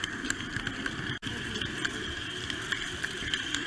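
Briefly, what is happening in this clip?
Model train running along its track, heard from on board: a steady mechanical whir of motor and gearing with frequent small clicks.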